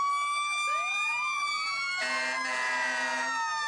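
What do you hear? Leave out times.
Several fire truck sirens wailing at once, their pitches rising and falling and overlapping. Three short, loud horn blasts cut in along the way.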